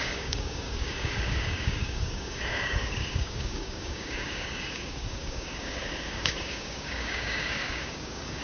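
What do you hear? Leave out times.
Low wind rumble on the microphone, with a person breathing close to it, about five breaths.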